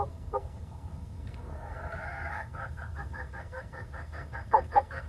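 Backyard hens clucking as they peck at the ground. A few short clucks come at the start, then a quick run of soft clucks, about four a second, through the second half, with two louder clucks near the end.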